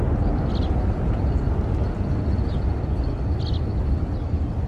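Distant Airbus A380 taxiing, its engines making a steady low rumble. Two short bird chirps sound over it, about a second in and again near the end.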